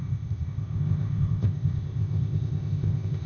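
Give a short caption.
Humvee's V8 diesel engine idling steadily, running again after its fuel system was bled of air. It grows gradually louder.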